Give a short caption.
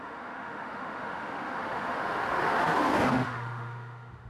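1984 Aston Martin Lagonda with its V8 driving past.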